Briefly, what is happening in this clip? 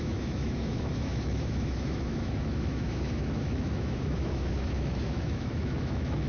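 Passenger ferry underway at cruising speed: a loud, steady low engine drone mixed with the rush of wind and water.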